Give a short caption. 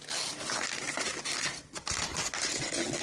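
A paper journal page being crumpled by hand while still bound in the book: dense, continuous crinkling and crackling of paper.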